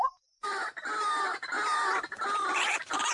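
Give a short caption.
White-breasted waterhen calling.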